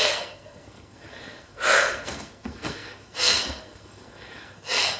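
A woman breathing hard while exercising: four short breaths about a second and a half apart, keeping time with a repeated arm movement.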